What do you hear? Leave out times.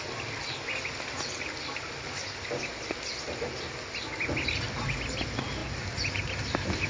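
A group of ducklings peeping: many short, high calls overlapping throughout, over a faint low background hum.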